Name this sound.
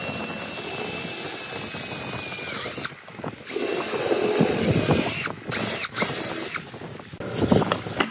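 drill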